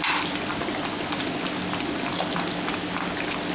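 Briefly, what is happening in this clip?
Kittens eating from a plastic bowl: a steady crackle of small clicks from chewing and lapping.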